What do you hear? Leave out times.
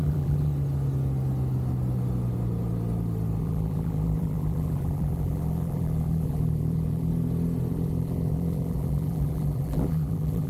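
BMW R1200 GSA's boxer-twin engine under way.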